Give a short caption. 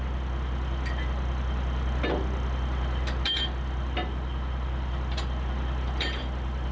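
Heavy diesel truck engine idling steadily, with a few sharp clanks and clicks on top.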